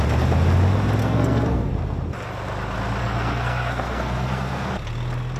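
Pickup truck engines running and pulling away. The first revs up with a rising pitch, then the sound changes abruptly twice to a steady engine note, as if it cuts from one truck to the next.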